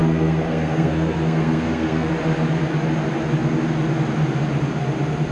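A steady low mechanical drone with a hiss over it. Its higher overtones thin out about one and a half seconds in.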